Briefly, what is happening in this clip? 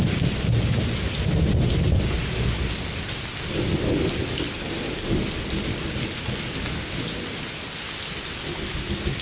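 Steady rain.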